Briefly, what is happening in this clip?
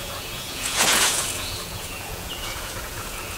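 Woodland outdoor ambience: a few short bird chirps over a low rumble of handling or wind on the microphone.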